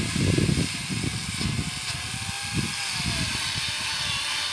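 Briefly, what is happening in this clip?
Grinder saw (an electric angle grinder fitted with a saw attachment) running continuously while cutting a dead coconut palm trunk, its motor whine dipping and recovering again and again as the cut loads it.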